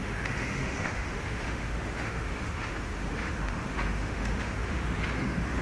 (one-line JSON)
{"title": "Grimmstraße, Berlin, Deutschland - Soundwalk Grimmstrasse", "date": "2018-02-09 15:15:00", "description": "Soundwalk: Along Grimmstrasse\nFriday afternoon, sunny (0° - 3° degree)\nEntlang Grimmstrasse\nFreitag Nachmittag, sonnig (0° - 3° Grad)\nRecorder / Aufnahmegerät: Zoom H2n\nMikrophones: Soundman OKM II Klassik solo", "latitude": "52.49", "longitude": "13.42", "altitude": "36", "timezone": "Europe/Berlin"}